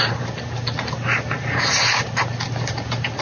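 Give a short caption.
Eating sounds: light, irregular clicks of a wooden spoon against a small ceramic bowl, with soft chewing of mushy, porridge-like rice.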